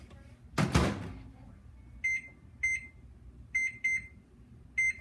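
Citizen microwave oven door shut with a loud clack about half a second in, then five short, high keypad beeps as its buttons are pressed, two of them close together.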